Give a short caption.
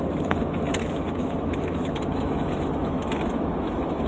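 Steady road and engine noise inside a moving car's cabin, with scattered faint clicks.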